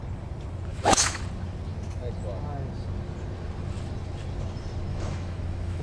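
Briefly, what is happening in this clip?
Two golf tee shots, each a single sharp crack of clubhead on ball.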